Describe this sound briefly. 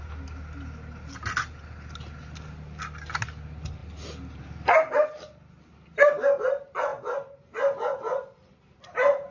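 A dog barking repeatedly.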